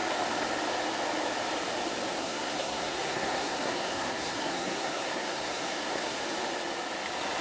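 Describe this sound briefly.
Loaded light diesel trucks running past on a mountain road.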